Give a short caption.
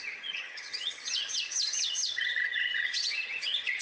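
Nightingale singing.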